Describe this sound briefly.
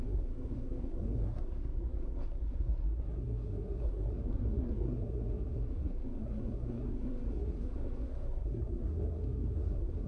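Vehicle engine running steadily while driving, under a heavy, steady low rumble from wind and road on the onboard microphone. The engine's pitch wavers a little as the speed changes.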